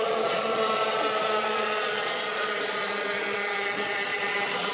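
A pack of small two-stroke racing outboard powerboats (O-250/O-350 class) running flat out, several high buzzing engine notes layered over one another, their pitches slowly drifting as the boats pass.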